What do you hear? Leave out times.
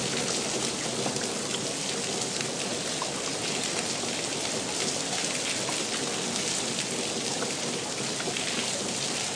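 Steady rain falling, an even, dense patter that holds at one level throughout.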